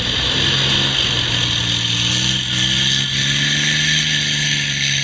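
Main battle tank's engine running as the tank drives, a steady low engine note that rises a little in pitch about halfway through and settles again.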